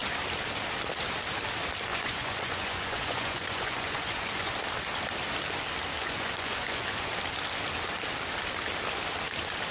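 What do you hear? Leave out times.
Steady rain falling on a surface, a continuous hiss with many individual drops ticking sharply through it.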